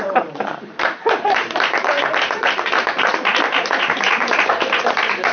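An audience applauding, a dense clatter of many hands clapping that starts about half a second in, after some voices.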